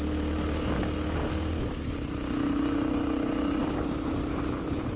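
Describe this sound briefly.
A road vehicle's engine running steadily while driving, its pitch shifting slightly with speed, over a continuous low rumble of road and wind noise.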